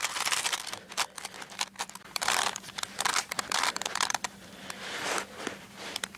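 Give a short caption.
Plastic Rubik's Cube layers being turned rapidly by hand: dense runs of clicking and clacking, broken by a few short pauses.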